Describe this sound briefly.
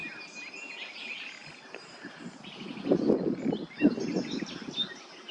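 Several wild songbirds singing and chirping.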